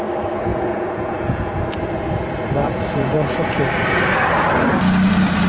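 Daewoo Tico's small three-cylinder petrol engine running at idle, heard with the bonnet open. Its sound swells from about two-thirds of the way in and turns into a stronger, steadier drone near the end.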